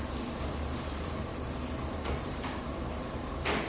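A cloth duster wiping chalk off a blackboard: a few soft swishes, the clearest near the end, over a steady low room hum.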